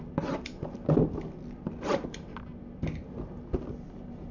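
Gloved hands handling shrink-wrapped cardboard trading-card boxes: scattered plastic-wrap rustles and light knocks, the loudest about a second in.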